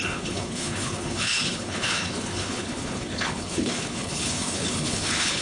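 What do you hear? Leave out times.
Kitchen work sounds: a steady rush of running water, with scattered clinks and knocks of plates and utensils.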